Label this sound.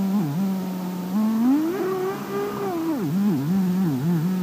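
RC car engine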